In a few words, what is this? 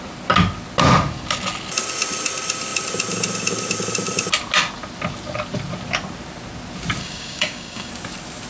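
spray bottle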